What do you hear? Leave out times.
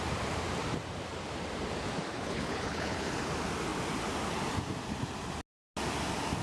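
Rushing floodwater of a river in spate, a steady loud noise of running water with wind buffeting the microphone.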